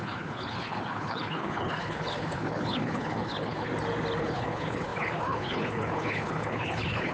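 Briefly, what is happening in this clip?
Birds chirping over a steady low hum that grows slowly louder.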